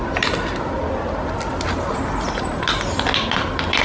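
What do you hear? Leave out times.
Thin clear plastic 18650 battery wrap crinkling as fingers work to open it.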